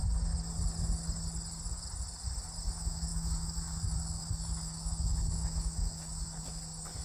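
Horse's hooves striking turf at a moving gait, soft and dull. Steady insect chirring runs high in the background over an irregular low rumble.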